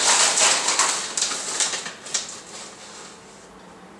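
A measuring cup scooping dry granola out of its bag: a dense rustling crackle of clusters and crinkling bag that dies away after about two and a half seconds.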